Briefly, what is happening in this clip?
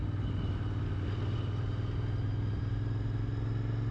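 Royal Enfield Interceptor 650's parallel-twin engine pulling steadily on the highway, its note rising slowly as the bike gains speed.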